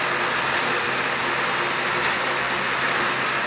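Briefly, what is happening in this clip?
Farm tractor at a distance working a tilled field, its engine running steadily in a continuous even hum. A few short high chirps sound faintly over it.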